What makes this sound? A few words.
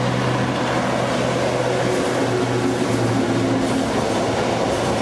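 freight train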